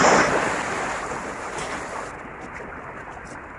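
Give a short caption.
Sea waves washing against shoreline rocks.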